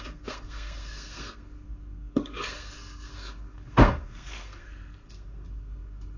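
A kitchen knife sawing and scraping through a skin-on turbot fillet, catching on the knobbly skin, against a cutting board. Two knocks of the blade on the board, a small one about two seconds in and a sharper, louder one about three and a half seconds in.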